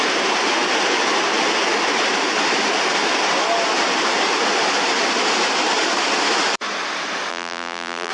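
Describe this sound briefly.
Mountain creek rushing over rocks, a steady rush of water.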